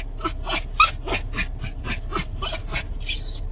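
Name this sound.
dog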